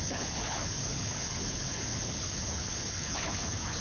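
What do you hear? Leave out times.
LNER Class A4 steam locomotive 60009 running at speed, heard from its footplate: a loud, steady rumble and hiss, broken by irregular sharp clicks of the wheels passing over rail joints.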